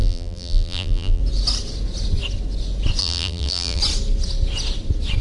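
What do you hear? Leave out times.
Small birds chirping in short, scattered calls over a low steady rumble of outdoor background noise.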